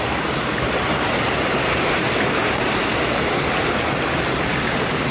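Shallow stream running over its bed: a steady rushing of water, with one brief click just under halfway through.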